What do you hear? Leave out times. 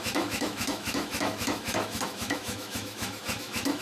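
A power hammer pounding a red-hot steel bar in rapid, steady blows.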